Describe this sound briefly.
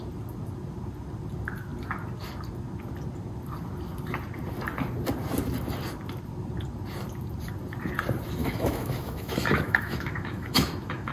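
Two miniature schnauzers play-wrestling: scuffling on a rug, mouthing and snapping their jaws at each other.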